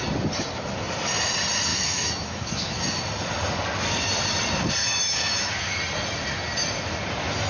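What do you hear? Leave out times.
Freight train cars (covered hoppers and tank cars) rolling past with a steady rumble and clatter of wheels on rail.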